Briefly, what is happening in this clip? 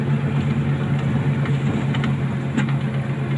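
Front-engined Mercedes-Benz OF 1623 bus heard from inside the passenger cabin while cruising: a steady diesel engine drone with road noise underneath.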